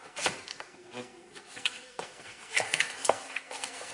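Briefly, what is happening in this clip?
A small cardboard box handled and opened by hand: a run of light knocks, taps and flap scrapes.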